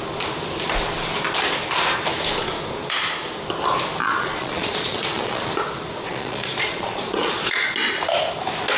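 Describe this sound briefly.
Measuring cup and utensils clinking and knocking against the food processor bowl and containers while flour is scooped into the bowl and levelled.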